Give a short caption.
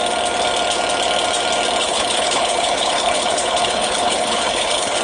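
Class 67 diesel locomotive idling at a standstill, its EMD two-stroke V12 running steadily with a constant whine.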